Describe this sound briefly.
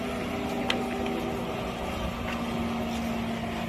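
Military helicopter's turbine engine running with its main rotor turning slowly: a steady hum at a constant pitch over a noisy background.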